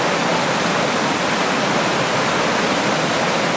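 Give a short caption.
Small waterfall spilling into a rock pool: a steady, even rush of falling water.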